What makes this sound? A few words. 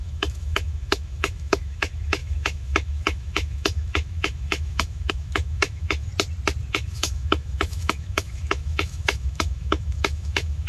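chopping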